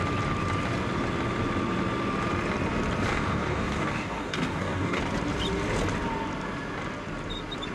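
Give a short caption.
Caterpillar IT28 wheel loader's diesel engine running hard, heard inside the cab, with a steady whine over the engine rumble as the plow pushes snow.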